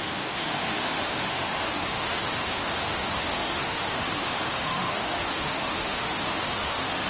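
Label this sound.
rain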